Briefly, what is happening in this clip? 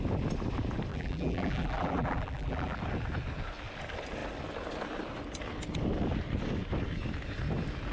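Mountain bike riding fast down a dirt trail.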